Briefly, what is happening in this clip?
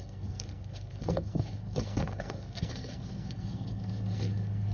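An engine running steadily at a low, even hum that grows slightly louder, with a few sharp knocks.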